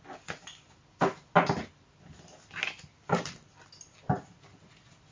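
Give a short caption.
A deck of tarot cards shuffled by hand.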